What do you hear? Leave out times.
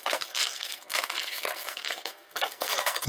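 Packaging crinkling and rustling, with many small clicks, as an unboxed laser engraver is handled.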